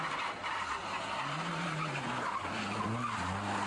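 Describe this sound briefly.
Rally car engines revving hard. The first note rises and holds.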